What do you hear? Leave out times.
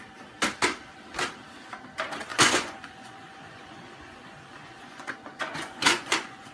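Multifunction printer running.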